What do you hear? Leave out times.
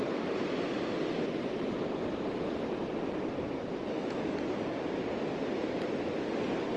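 Ocean surf washing onto a sandy beach: a steady, unbroken rush.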